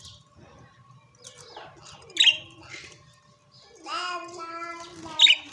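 Pet budgerigars chirping: two short sharp chirps, about two and a half seconds in and near the end, the second loudest. A longer drawn-out tone with several overtones starts about four seconds in.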